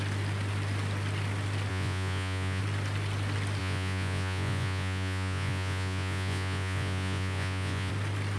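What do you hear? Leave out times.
Rain falling steadily, a fine even patter, over a constant low hum.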